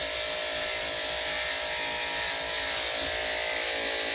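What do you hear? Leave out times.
Electric dog grooming clippers running steadily with an even buzz as they shave through a dog's thick coat.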